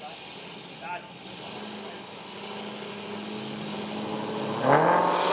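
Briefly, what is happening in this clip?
Dodge Challenger SRT Hellcat's supercharged 6.2-litre Hemi V8 holding a steady, quieter note at the drag-strip start line.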